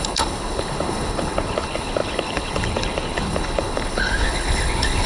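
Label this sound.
knock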